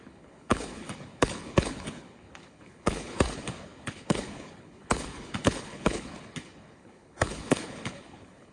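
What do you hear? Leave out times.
Aerial fireworks shells bursting: sharp bangs, each with an echoing tail.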